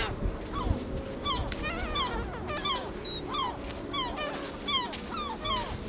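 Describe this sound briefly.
Seagulls calling over the beach.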